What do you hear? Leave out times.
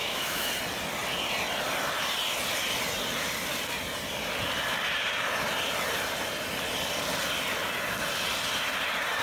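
Small geyser boiling and splashing up in its pool, a steady rushing noise that swells in several surges.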